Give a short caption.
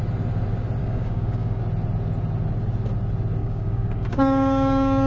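Steady drone of a vehicle driving, heard from inside the vehicle.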